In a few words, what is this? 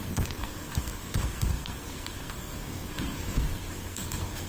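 computer keyboard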